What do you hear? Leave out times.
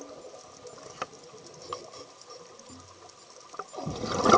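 A scuba diver breathing through a regulator, heard underwater through the camera housing.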